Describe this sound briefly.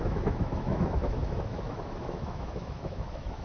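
Steady rain with several rolls of thunder.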